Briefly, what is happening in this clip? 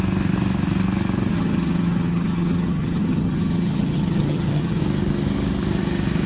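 Custom cruiser motorcycle with twin exhausts riding at a steady cruising speed, its engine running with a steady deep exhaust note.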